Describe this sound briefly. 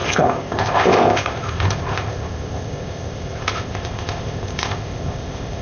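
Handling noise from wiring work: scattered light clicks and rustles of electrical wires and crimp connectors being handled.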